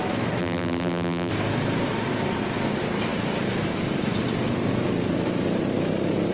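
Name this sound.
track maintenance machine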